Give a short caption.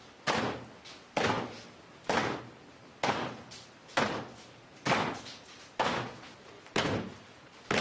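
Mallets pounding jagube vine (ayahuasca vine) in the bateção, macerating it for the Santo Daime brew.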